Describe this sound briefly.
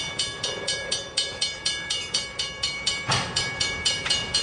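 Freight train of tank cars rolling slowly over a road crossing, with a few sharp clanks from the wheels over the rail joints.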